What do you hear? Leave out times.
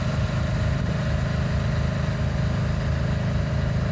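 Steady low mechanical drone, like an engine or generator running at a constant speed.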